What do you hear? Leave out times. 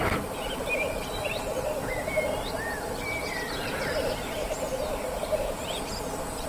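Displaying male black grouse bubbling in a continuous, rapidly pulsing, low cooing warble at the lek.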